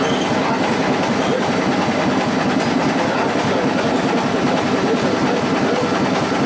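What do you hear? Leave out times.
Antique belt-driven generator and the stationary engine turning it, running steadily at speed with a fast, even mechanical clatter.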